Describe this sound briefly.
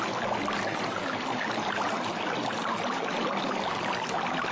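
Steady rushing sound of a flowing stream, a water-sound bed.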